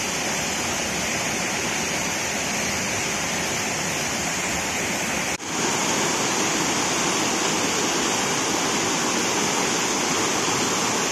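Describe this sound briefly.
A muddy river in monsoon flood rushes over rocks and a low stone weir in whitewater rapids, making a steady noise of churning water.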